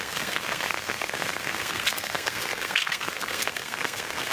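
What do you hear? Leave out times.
Steady rain falling, with many separate drop strikes on a hard surface over an even rushing hiss.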